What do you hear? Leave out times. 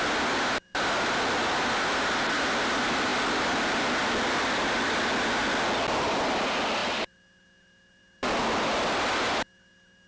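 Aircraft radio and intercom audio with no speech.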